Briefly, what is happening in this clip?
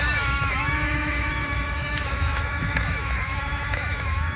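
Electric drive motors and gearboxes of a Huina 1569 RC bulldozer whining, the pitch rising and falling with the throttle as it pushes and backs through sand, over a steady low rumble.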